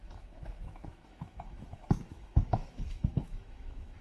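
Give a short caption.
Horse's hooves clattering and knocking on wooden obstacle platforms. There is a quick run of strikes as it crosses one platform.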